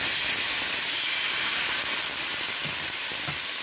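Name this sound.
frying batter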